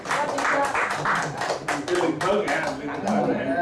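A small group clapping by hand in quick, uneven claps, with voices in the room; the clapping thins out about three seconds in.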